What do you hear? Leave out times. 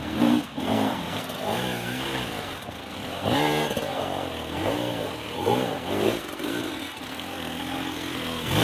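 Two-stroke enduro dirt bike engine revving hard in repeated bursts, its pitch climbing and dropping as the rider works up a steep rocky climb. Short knocks and clatter of the bike striking rock come between the revs.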